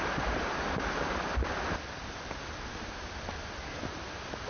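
Footsteps on stone trail steps: three knocks a little over half a second apart in the first two seconds, then fainter ticks, over a steady rushing background noise that drops in level about two seconds in.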